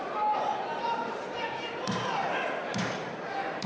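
Three sharp knocks about a second apart in the second half, each with a short echo in the hall, over steady crowd voices at a boxing ring.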